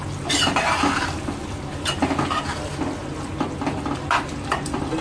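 A metal spoon stirring chicken pieces into a thick masala in a metal pot, with scattered scrapes and light knocks of the spoon on the pot and one sharper knock late on.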